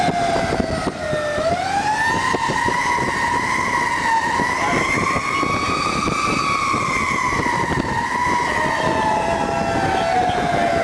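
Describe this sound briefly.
Fire engine siren heard from inside the cab while the truck is responding. The pitch climbs quickly, wavers high.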